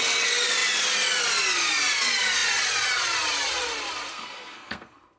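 Sliding compound miter saw running at speed, then spinning down once the trigger is let go, its whine falling steadily in pitch for about four seconds as it fades. A single sharp click comes just before it dies away.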